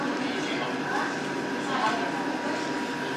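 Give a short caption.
Indistinct voices speaking in short snatches over a steady background hum, with a thin, constant high-pitched whine running under them.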